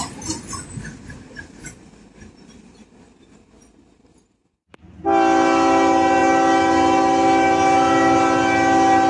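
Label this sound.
train horn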